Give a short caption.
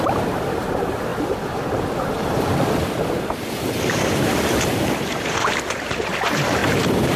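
Water rushing around a camera moving through the sea while snorkeling.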